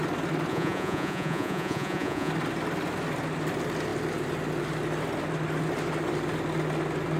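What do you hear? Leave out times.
Rattan sizing machine running with a steady hum and a continuous rolling noise as its rollers draw a rattan pole through, with a few faint ticks now and then.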